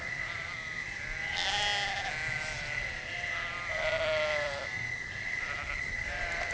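Farm animals bleating, several wavering calls one after another, with the loudest about one and a half seconds in and again near the middle. Under them run a steady high-pitched tone and a low rumble.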